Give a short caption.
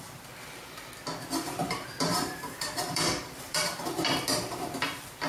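Metal slotted skimmer tapping and scraping against a frying pan as the batter cooks.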